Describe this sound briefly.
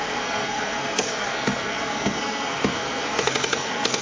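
Heavy diesel engine of a LAV III armoured vehicle running steadily, heard from inside the hull.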